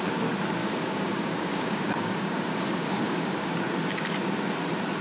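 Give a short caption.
Steady fan noise from running network equipment, with a few sharp key clicks.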